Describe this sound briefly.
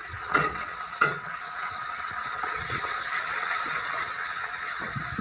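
Chopped onions sizzling in hot mustard oil in an aluminium kadai, stirred with a metal spatula that scrapes and knocks against the pan.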